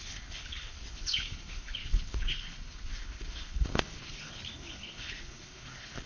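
Rural outdoor ambience: a low rumble with scattered short bird chirps, and a sharp click about three and a half seconds in.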